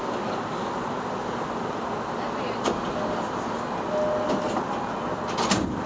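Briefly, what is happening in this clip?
Steady running noise inside a moving commuter train carriage.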